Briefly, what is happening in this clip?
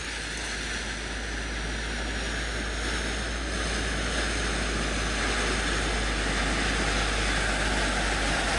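A BMW hatchback pushing through deep floodwater.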